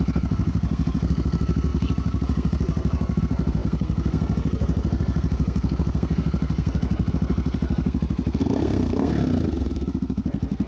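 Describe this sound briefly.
Road noise while riding a scooter, with a car going past.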